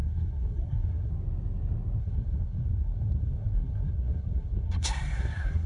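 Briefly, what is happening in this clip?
Steady low rumble of a car driving along a highway, heard from inside the cabin.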